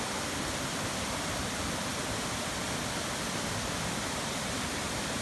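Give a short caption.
Waterfall cascading in small tiers over rock into a pool: a steady, even rush of falling water.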